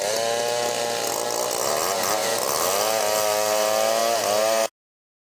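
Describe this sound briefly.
Large chainsaw running under load, ripping lengthwise through a big bengkirai hardwood log, its engine pitch wavering up and down as the chain bites.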